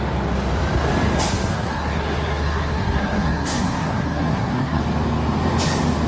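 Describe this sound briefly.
Diesel power pack of a self-propelled modular transporter running steadily with a low drone.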